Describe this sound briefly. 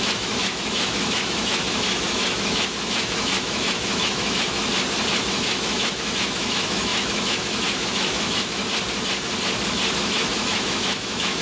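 Offset printing press running.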